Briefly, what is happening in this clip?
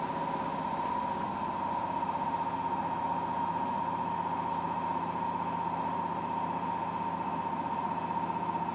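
Electric train car's onboard equipment humming steadily.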